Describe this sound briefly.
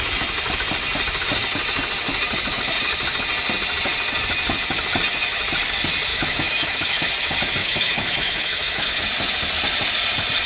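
Crushed-stone ballast pouring steadily from the bottom chute of a narrow-gauge skip wagon onto the track, a continuous gritty rattle, with mechanical rattling from the wagons.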